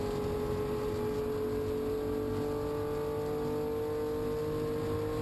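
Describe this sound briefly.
1972 Porsche 911 RSR's 2.8-litre air-cooled flat-six running at full throttle, heard from inside the cockpit.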